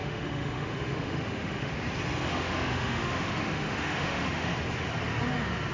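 Steady street traffic, with motorbikes riding past on the road.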